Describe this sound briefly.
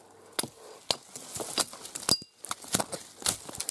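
Small hatchet chopping dry dead branches off a fir tree, used like a machete: a rapid, irregular series of sharp whacks and snapping cracks.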